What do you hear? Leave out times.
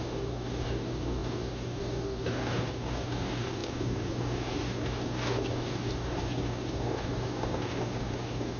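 Pot of water with baking soda boiling steadily, faint.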